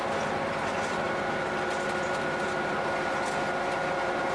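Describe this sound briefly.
Inside a Keikyu route bus under way: a steady engine and drivetrain hum with several held whining tones, and a few light rattles from the cabin.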